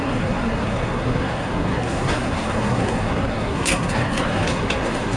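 Steady background hum and noise of a busy street-food stall, with one sharp click about three and a half seconds in.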